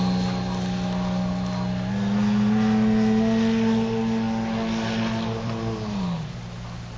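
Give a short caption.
Radio-controlled Pitts Model 12 biplane flying overhead, its motor and propeller droning steadily. The pitch rises and falls several times.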